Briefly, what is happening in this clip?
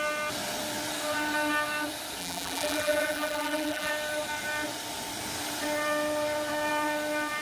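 CNC router spindle running at a steady high whine that holds one pitch, as its bit carves into a wooden door panel.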